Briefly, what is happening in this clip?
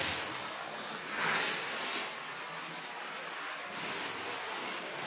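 Plastic toy dominoes toppling in long chains and tumbling onto a wooden floor: a dense, continuous clatter of many small plastic pieces.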